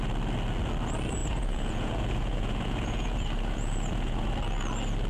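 Motorboat under way: its engine and the rush of water make a loud, steady noise, with a few faint high chirps over it.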